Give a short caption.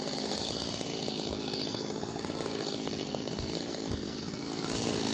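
Chainsaw running throughout.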